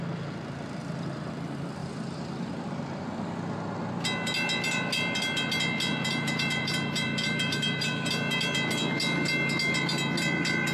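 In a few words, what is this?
crossing bell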